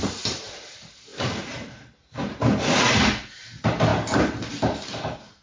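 Handling noises of cables and plugs being moved and rubbed about while connecting equipment: a string of irregular scrapes and rustles, a short pause, then a sudden knock near the end.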